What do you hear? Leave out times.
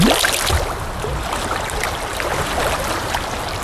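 Water gurgling steadily.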